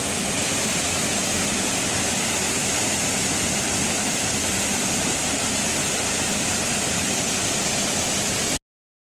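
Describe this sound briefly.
Small waterfall pouring into a rock pool in a mountain stream: a steady, even rush of falling water.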